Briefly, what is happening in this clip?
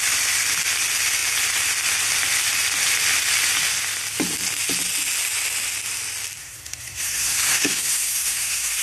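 Steak frying in a small pan on an electric hot plate.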